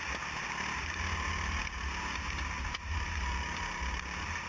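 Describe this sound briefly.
Go-kart engine running at track speed, heard from on board the kart over a heavy low rumble, its pitch rising and falling with the throttle through the corners.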